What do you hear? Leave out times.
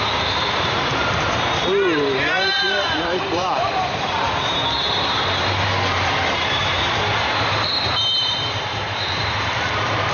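Volleyball game in a large, echoing sports hall: a constant din of crowd and players from many courts, with voices calling out now and then and a few sharp ball hits.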